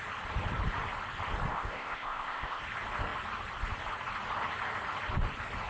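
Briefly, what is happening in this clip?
Steady recording hiss with scattered soft low thumps from handling near the microphone.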